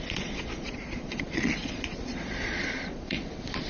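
Light clicks and taps from plastic and metal parts of a motorcycle fuel pump and float-type fuel-level sender being handled, with one sharper click about three seconds in.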